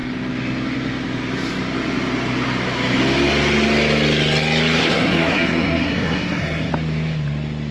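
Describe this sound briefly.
Jeep engine heard from inside the cab while driving along a dirt trail.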